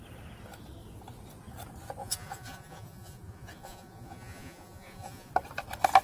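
Light clicks, taps and scrapes of plastic and metal as a circuit board, its wires and needle-nose pliers are handled in a small plastic control box. A quick cluster of louder clicks comes about five and a half seconds in.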